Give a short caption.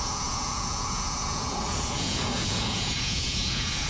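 Compressed-air blow gun blasting air down a fridge-freezer's defrost drain hole to clear a blockage: a loud, steady hiss.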